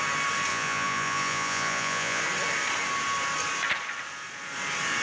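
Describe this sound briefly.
A multi-blade rip saw running and cutting wooden boards: a loud, steady sawing noise with a high steady whine.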